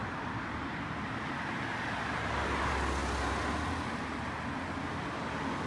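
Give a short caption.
Road traffic on a street.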